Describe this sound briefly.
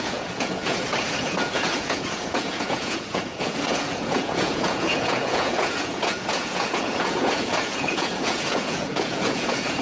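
A Pakistan Railways passenger coach running along the track, heard from its open doorway: a steady rushing noise with a rapid clickety-clack of the wheels over rail joints.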